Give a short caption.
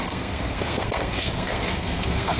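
A cardboard box and its taped packaging being torn open by hand: scattered crackles and crinkles of cardboard.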